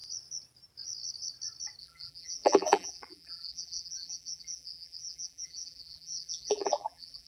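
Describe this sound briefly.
Crickets chirring in a fast, unbroken high trill, faint. A few brief knocks and rattles come and go, from handling the plastic sprayer tank and bottle.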